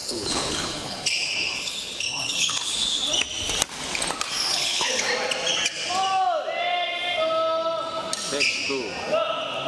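Badminton doubles rally on an indoor court: sharp racket hits on the shuttlecock and short squeaks of shoes on the court floor, mostly in the second half, echoing in a large hall.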